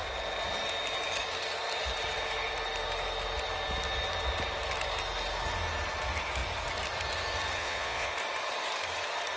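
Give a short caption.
HO scale model freight cars rolling past on sectional track with plastic roadbed: a steady rolling rattle of small wheels on rail, with many small clicks.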